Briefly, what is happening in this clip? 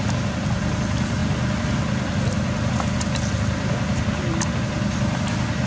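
A steady low rumble with a few faint short ticks over it.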